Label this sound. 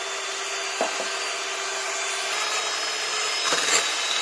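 hand mixer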